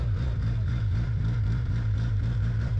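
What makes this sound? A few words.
engine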